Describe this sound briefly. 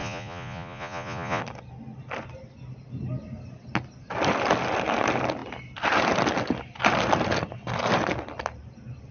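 Dry grey clay chunks being stirred and scooped by hand in a metal bowl: a crisp clattering rustle of shards knocking together.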